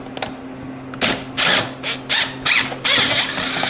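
Ratcheting screwdriver backing out a snowmobile hood screw: several short ratchet strokes about a second in, then a faster continuous run of clicking for about a second and a half near the end.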